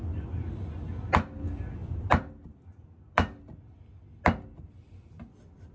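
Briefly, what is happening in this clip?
Chinese cleaver chopping cooked chicken on a wooden cutting board.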